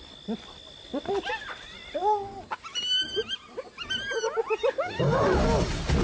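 Spotted hyenas squealing in short rising-and-falling cries as they squabble over a carcass. About five seconds in, a lion's loud, rough growl breaks in as he charges them to take the kill back, with more hyena squeals over it.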